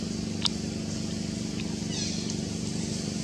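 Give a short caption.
A steady engine hum.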